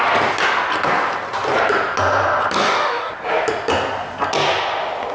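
A fingerboard rolling on a wooden ramp, with a string of sharp clacks as the small board pops, lands and hits the ramp and a handrail.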